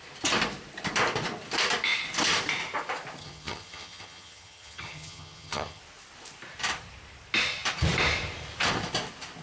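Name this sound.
manual work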